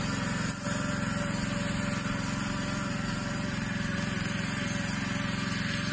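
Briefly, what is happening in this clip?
Engine of a Yağmur YET 300 two-wheel walking tractor running steadily.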